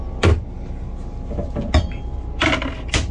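Wooden kitchen cabinet doors being shut and handled: a few sharp knocks and clicks, the loudest about half a second in, over a steady background hum.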